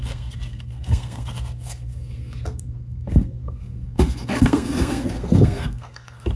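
Trading cards and packaging being handled on a desk: faint rustling and a few soft knocks, the clearest about three seconds in and several more in the second half, over a low steady hum.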